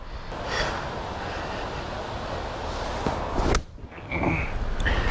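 A golf ball struck once off the tee with a pitching wedge: a single sharp click about three and a half seconds in, over a steady background hiss of wind.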